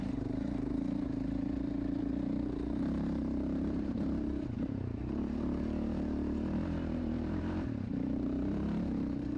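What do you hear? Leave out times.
Yamaha Raptor 700R quad's single-cylinder four-stroke engine running through a Yoshimura RS-4 exhaust while being ridden.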